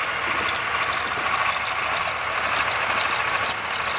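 Farmall 460 diesel tractor engine idling steadily after a pull start, heard from outside the tractor.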